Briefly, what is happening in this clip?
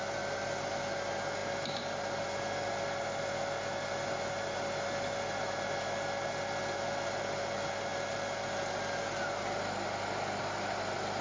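A 230 V induction motor running steadily at about 2800 rpm, spinning a neodymium-magnet disc, with a steady hum and whine.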